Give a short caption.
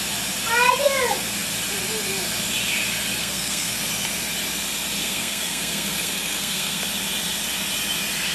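A garden hose with a spray nozzle running, a steady hiss of water.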